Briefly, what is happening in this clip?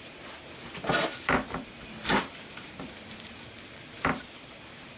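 Meat cleaver chopping cooked rotisserie chicken on a wooden cutting board lined with paper towel: a few scattered knocks.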